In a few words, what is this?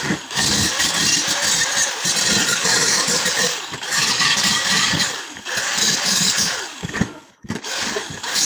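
angle grinder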